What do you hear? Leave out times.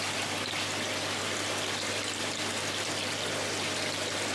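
Aquarium water trickling and splashing steadily, with small scattered droplet ticks, over a steady low hum.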